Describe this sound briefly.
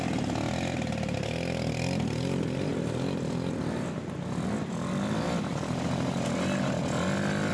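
Two-stroke Yamaha V80 motorcycle engines revving as the bikes climb a rocky trail. The engine note keeps rising and falling with the throttle.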